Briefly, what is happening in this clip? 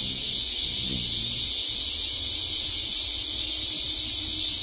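A steady high-pitched hiss.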